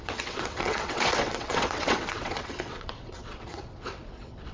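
Crinkling of a foil-lined potato chip bag as a hand rummages inside it for a chip. The crackling is loudest about a second in and dies down after about three seconds.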